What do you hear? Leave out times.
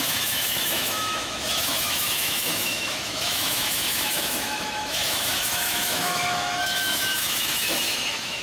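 Automatic wire mesh welding machine running in cycles.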